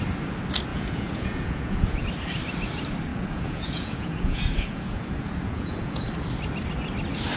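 Wind rumbling steadily on the microphone, with a few light clicks and faint bird chirps around the middle.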